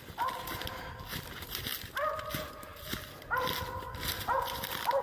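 A squirrel dog barking treed: four drawn-out, evenly pitched barks, each held for up to a second, with footsteps crunching through dry fallen leaves between them.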